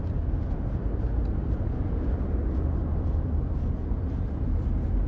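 Road traffic on a busy multi-lane road: a steady wash of passing cars with a strong low rumble throughout.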